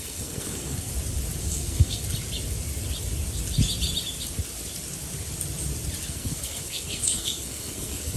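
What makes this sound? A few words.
songbird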